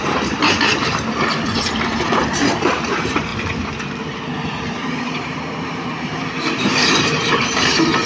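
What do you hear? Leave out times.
JCB tracked excavator running while its bucket digs wet rock and mud and swings it over a dump truck.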